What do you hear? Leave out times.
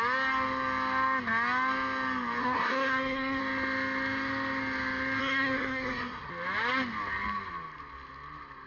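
Snowmobile engine being ridden through deep powder, revving up and down with the throttle.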